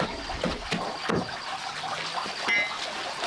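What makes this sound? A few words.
knife chopping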